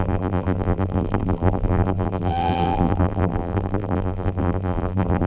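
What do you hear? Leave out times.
A steam-hauled train running, heard from the carriage window: a steady rumble of wheels on rail with wind on the microphone.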